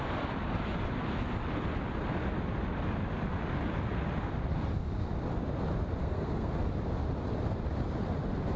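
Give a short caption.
Car driving on a wet road, heard from inside the cabin: steady tyre and road noise.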